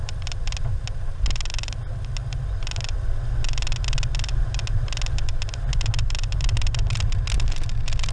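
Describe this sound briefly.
A car driving slowly over a rough gravel and cobbled road: a heavy, steady low rumble, with the frequent crackle and clicks of stones and gravel under the tyres.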